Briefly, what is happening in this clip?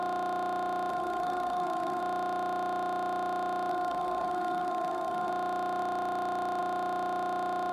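A steady, unchanging pitched tone with overtones.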